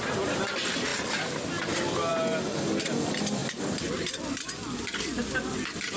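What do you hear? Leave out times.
Tartiflette sizzling in a pan while a utensil stirs and scrapes through it, with frequent sharp clicks of metal against the pan.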